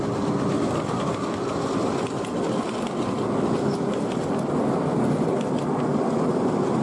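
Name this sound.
steam train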